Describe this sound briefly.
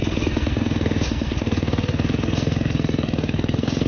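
2014 Yamaha YFZ450R's single-cylinder four-stroke engine running through a freshly fitted HMF full exhaust system, mostly at a steady idle.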